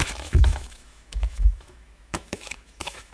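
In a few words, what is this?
playing cards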